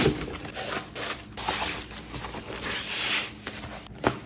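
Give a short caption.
Close-up packing sounds: hands handling fabric packing cubes and toiletry bags, with irregular sharp knocks, clicks and scrapes as small plastic bottles and jars are picked up and set down, between softer rustling of the fabric.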